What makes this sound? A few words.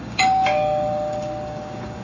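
chime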